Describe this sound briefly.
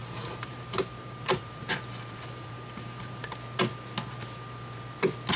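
Pink slime.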